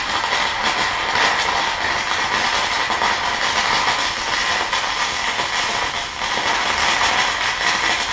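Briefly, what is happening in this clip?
Stick-welding arc from a DC inverter stick welder (Amico SF-200A) on 120 V.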